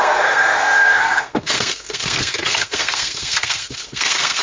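Electric heat gun blowing, a steady rush of air with a thin high whine, switched off about one and a half seconds in. After that comes a string of clicks, knocks and rustles as it is handled and set down.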